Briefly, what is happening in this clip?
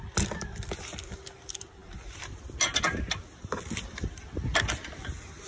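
Scattered clicks and clanks of hand tools and socket being handled.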